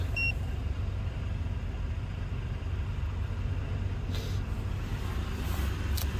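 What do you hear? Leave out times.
A Ford 6.2 L gas V8 idling with a steady low rumble, heard from inside the truck's cab.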